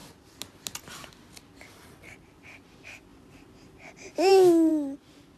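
Eight-month-old baby's soft breathy sounds, then about four and a half seconds in one loud squeal that falls in pitch. A short thump follows near the end.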